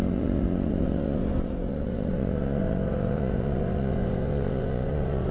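Motorcycle engine running under way. Its pitch holds for about two seconds, then climbs slowly as the bike accelerates.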